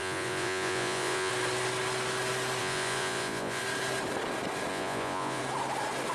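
Boat's outboard motor running steadily as the boat cruises along, under a constant rush of wind and water.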